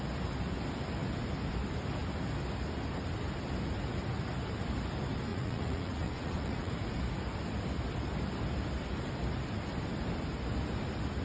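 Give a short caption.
Steady rushing of Cedar Falls, a waterfall pouring into its plunge pool, an even, unbroken noise.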